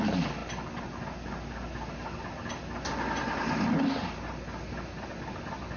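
Mechanical ventilator cycling: a sharp click followed by a breath of air lasting about a second. It repeats about every three and a half seconds, at the start and again a little past two and a half seconds in.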